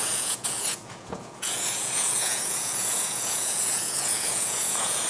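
Aerosol can of carb cleaner spraying over a bank of snowmobile carburettors for a preliminary cleaning. The spray stops briefly twice in the first second and a half, then runs as one long, steady spray.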